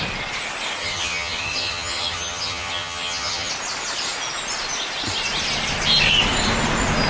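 Birds chirping and calling in the open air over a steady outdoor background hiss. The background gets louder about six seconds in, with some rustling.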